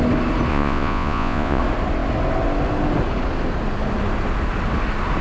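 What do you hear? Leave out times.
BMW M140i's turbocharged 3.0-litre straight-six heard from inside the cabin, its pitch climbing and dropping again and again as the car accelerates out of and slows into a run of bends, over a constant rumble of road and tyre noise.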